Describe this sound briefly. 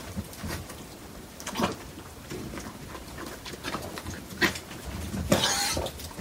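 Zwartbles ewes pulling and chewing hay at a feeder: quiet, scattered rustling and crunching of hay and straw.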